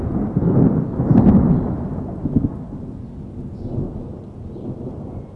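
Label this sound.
thunder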